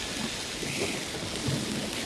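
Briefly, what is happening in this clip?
Raw beef steak sizzling on a hot cast-iron grill pan over a wood fire: a steady hiss, with a few short pops scattered through it.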